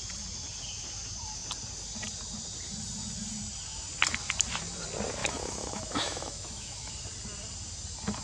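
Steady high-pitched chorus of insects such as crickets. A few sharp clicks and a short rustle come about halfway through.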